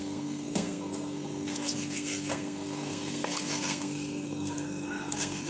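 Knife cutting through a soft steamed dough roll on a steel plate, with several short light clicks about a second apart as the blade meets the plate.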